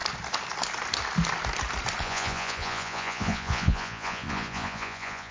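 Audience applauding steadily, with a few low thumps from a microphone being handled. The applause cuts off suddenly at the end.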